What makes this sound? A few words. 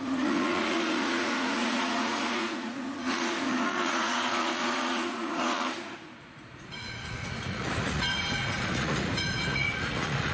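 steam locomotive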